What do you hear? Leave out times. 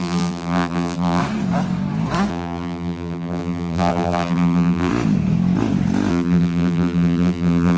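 Suzuki RM-Z four-stroke motocross bike revving hard around a dirt track, its engine pitch climbing and dropping over and over through gear changes and throttle blips.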